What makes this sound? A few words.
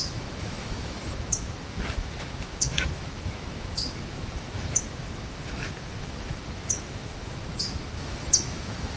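bird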